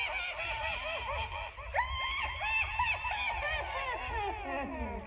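A dense run of short, high-pitched voice-like cries in quick succession, each rising and falling in pitch, overlapping like shrieking laughter. A fresh, louder burst of them starts about two seconds in.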